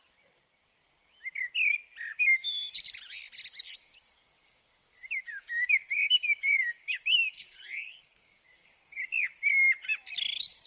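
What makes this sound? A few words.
bird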